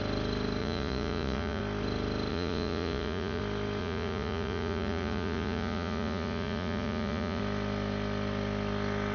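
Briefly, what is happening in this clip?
Fimag generator's petrol engine running steadily and smoothly under the load of a bank of light bulbs, its governor holding the speed. The tone shifts abruptly a few times.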